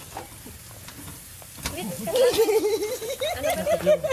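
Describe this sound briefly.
Food sizzling on a tabletop barbecue grill pan.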